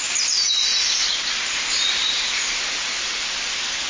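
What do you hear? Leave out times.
Several small birds chirping and twittering in quick, high calls that come in clusters.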